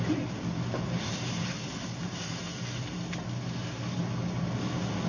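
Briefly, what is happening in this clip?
Thin beef slices sizzling in a stainless steel wok as they are stir-fried with a wooden spatula, a ladleful of liquid just added because the starch-coated meat had begun to stick. A steady low hum runs underneath the sizzle.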